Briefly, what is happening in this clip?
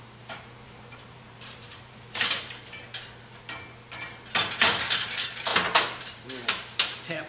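MIG welder laying short tack welds on steel.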